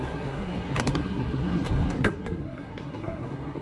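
A few sharp clicks of a front door's lever handle and latch as the door is opened, over a steady low hum.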